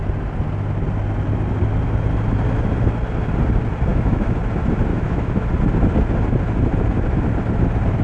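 Motorcycle engine running steadily at cruising speed, a constant low hum under an even rush of wind and road noise.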